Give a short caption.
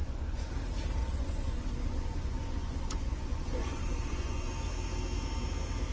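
Ford 400 cubic-inch supercharged V8 idling steadily.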